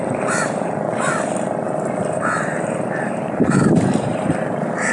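Short bird calls every second or so over a steady hum, with a brief cluster of loud thumps about four seconds in.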